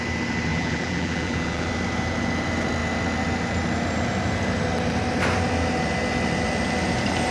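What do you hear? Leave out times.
Diesel engine of a loaded light dump truck running steadily.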